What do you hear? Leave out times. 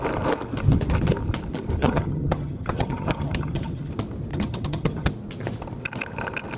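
Paintball markers firing, with sharp pops and cracks of shots coming at irregular intervals.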